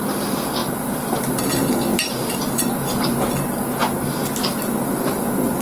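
Chopsticks clicking against a dinner plate while food is picked up: scattered light clicks, with one sharp click a little over one and a half seconds in, over a steady low hum.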